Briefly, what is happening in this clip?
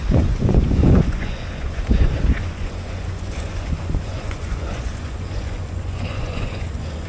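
Wind rushing over the microphone of a handlebar-mounted camera as a mountain bike rolls down a rocky dirt trail, with a steady tyre rumble.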